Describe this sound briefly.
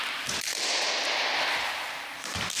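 Sharp slaps and landings from jumping martial arts kicks on a hardwood gym floor.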